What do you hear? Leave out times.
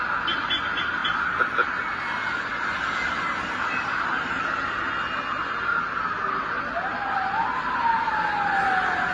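City street traffic: a steady hum of cars.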